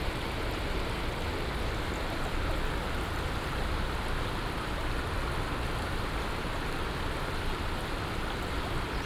太麻里溪, Taimali Township - Stream
On the river bank, Stream sound